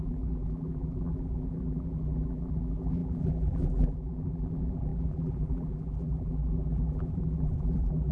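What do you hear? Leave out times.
Honda Civic Type R's 2.0-litre turbocharged four-cylinder engine and road noise heard from inside the cabin while driving.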